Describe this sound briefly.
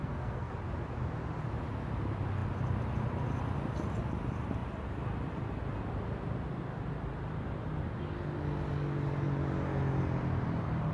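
City street traffic: cars driving past in a steady wash of noise.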